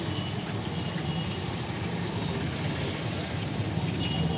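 Steady roadside traffic noise, an even rumble with no pauses or distinct events.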